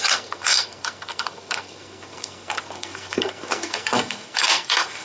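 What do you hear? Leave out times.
Bolt of a Savage Axis bolt-action rifle in 6.5 Creedmoor worked by hand after a shot: a run of sharp metallic clicks and clacks.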